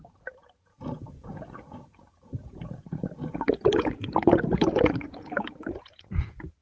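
Water gurgling and churning around an underwater camera during a spearfishing dive, in uneven bursts that grow louder about two and a half seconds in.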